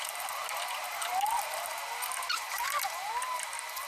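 Light clicks and handling noise as gloved hands fit an aluminium carburettor top onto a fixture held in a stopped lathe chuck, with a few short squeaks that rise and fall in pitch.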